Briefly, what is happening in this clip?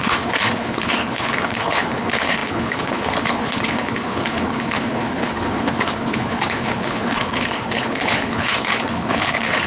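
Plastic Rubik's Cube layers clicking and clacking as they are turned rapidly by hand, in quick irregular runs with a few louder snaps.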